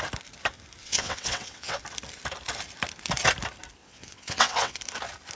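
Sticks pushing and scraping cylindrical charcoal briquettes around inside a small folding metal stove: a string of irregular crunching, grating knocks, the sharpest one near the end.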